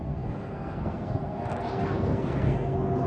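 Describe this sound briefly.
Steady road and engine noise of a moving car, heard from inside the cabin.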